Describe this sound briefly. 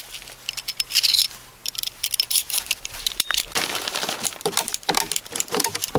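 Sheet of breathable building membrane rustling and crinkling as it is sliced with a knife and unrolled.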